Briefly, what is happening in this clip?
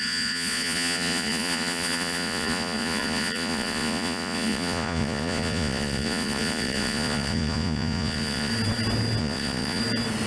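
Multirotor tricopter's electric motors and propellers whining, heard from the onboard camera.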